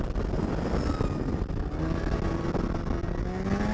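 Polaris SKS 700 snowmobile's two-stroke twin engine running steadily under way along a trail, with the engine pitch rising in the last second or so as it picks up speed.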